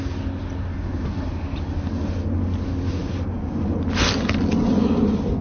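Baitcasting reel being turned to retrieve line over a steady low hum, with a short sharp whoosh about four seconds in.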